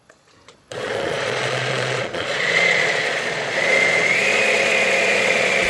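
Chrome-base Oster blender with a glass jar switched on about a second in and running steadily, puréeing cooked tomato, onion and pepper; its motor whine steps up slightly in pitch partway through.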